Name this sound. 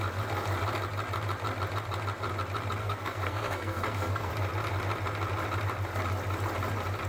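meat grinder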